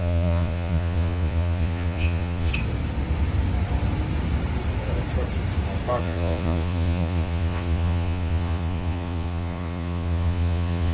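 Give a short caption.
Steady low rumble of road traffic outdoors, with a few light knocks.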